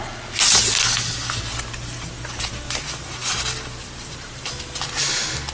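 Paper sticker sheets rustling and crinkling as they are handled and leafed through, in short scattered bursts with light taps, over a steady low hum.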